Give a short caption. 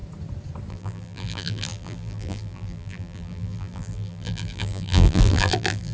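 Black-capped chickadees and a tufted titmouse pecking at a seed cake on a plywood board: faint scattered taps and crunches.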